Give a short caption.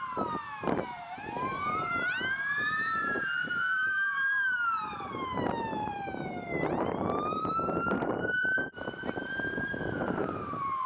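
Emergency vehicle sirens wailing on approach, with an ambulance among them.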